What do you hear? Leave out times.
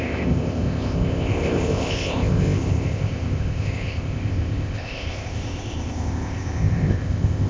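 Motor vehicle traffic: engines running steadily.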